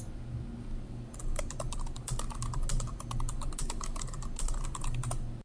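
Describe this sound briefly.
Computer keyboard typing.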